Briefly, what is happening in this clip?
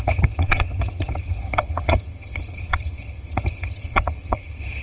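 Paraglider pilot touching down on a flat gravel-covered rooftop.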